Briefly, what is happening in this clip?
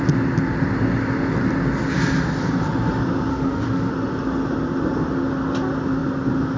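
Interior running noise of a Seoul Line 1 rheostat-controlled electric train at speed: a steady rumble of wheels on rail with a steady low hum. A few light clicks come through over it.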